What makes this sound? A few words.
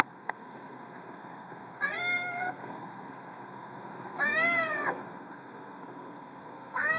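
cat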